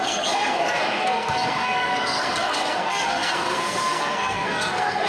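Steady crowd noise of many voices in an indoor arena, with a basketball being dribbled on a hardwood court.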